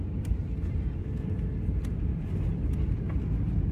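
Airliner cabin noise at touchdown: a steady low rumble of engines, airflow and wheels on the runway, with a few sharp clicks.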